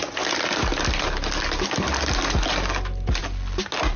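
Crinkling and rustling of a potato chip bag being handled, a dense crackle of quick clicks. A low steady hum joins it about a second in.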